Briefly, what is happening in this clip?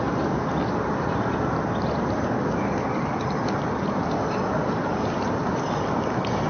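Cats crunching dry kibble from a plastic tub.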